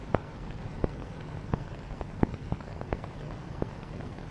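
Surface noise of an old film soundtrack: a low hum and hiss with sharp clicks and pops, roughly one every two-thirds of a second.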